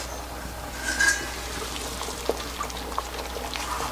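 Beef bone broth boiling hard in a large stainless-steel stockpot: a steady faint bubbling with scattered small pops. A brief squeak sounds about a second in.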